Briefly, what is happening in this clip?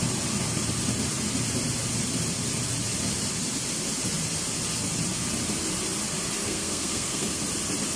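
Rice milling plant machinery running: a steady low hum with a faint whine and a hiss over it.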